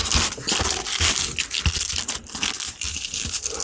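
Foil-wrapped baseball card pack crinkling and tearing in the hands as it is picked up and ripped open, with irregular crackles that are loudest in the middle.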